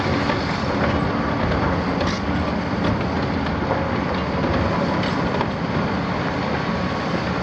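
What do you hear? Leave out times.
Large hydraulic demolition excavators at work: a big diesel engine running steadily under load over a continuous clatter and crunch of broken debris and steel.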